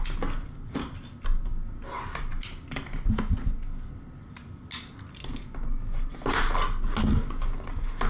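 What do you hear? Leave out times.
Irregular tearing, rustling and knocks as a hockey card box is unwrapped and opened, and the metal tin inside is lifted out and set down.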